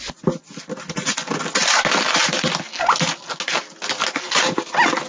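Cardboard parcel box being torn open by hand: irregular ripping and rustling strokes of cardboard, with a few louder rips.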